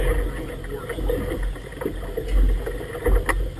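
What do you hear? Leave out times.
Choppy river water slapping and splashing against a small inflatable boat's hull, with wind rumbling unevenly on the microphone.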